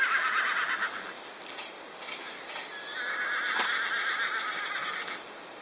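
Warmblood horse whinnying twice: a quavering call about a second long at the start, then a longer one of about two seconds beginning around two and a half seconds in.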